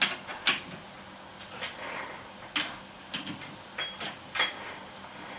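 Sharp metallic clicks and clinks of a T-handle chuck key working the jaw screws of a four-jaw lathe chuck, about ten at irregular intervals, a few with a brief high ring.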